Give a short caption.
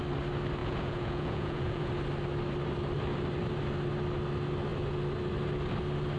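Motorcycle engine running steadily at cruising speed, with wind and road noise.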